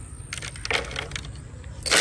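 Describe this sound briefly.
Grain poured from a plastic bottle, falling into a hand and onto a plastic lid. It starts as a quick run of small ticks.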